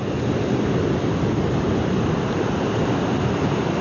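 Sea surf breaking and washing up over a pebble-and-rock shore, heard as a steady rush of water.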